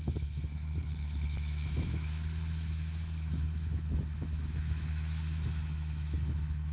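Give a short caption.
A John Deere tractor's diesel engine droning steadily under load as it pulls a roller drill, with wind buffeting the microphone in irregular gusts.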